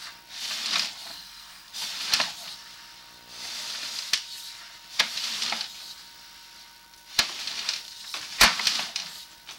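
Sewer inspection camera's push cable being fed down a clay sewer line, scraping in repeated strokes every couple of seconds, with a few sharp clicks.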